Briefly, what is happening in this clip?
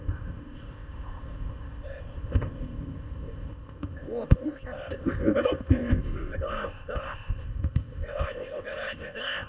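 Footballs being kicked on a grass pitch: sharp thuds of boot on ball at irregular intervals.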